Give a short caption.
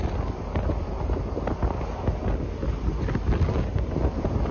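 Wind buffeting the microphone in the cabin of a moving 1988 Mercedes-Benz 560SL, over the car's road and driving noise.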